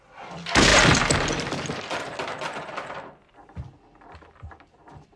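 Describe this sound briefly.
A chess set crashing to the floor.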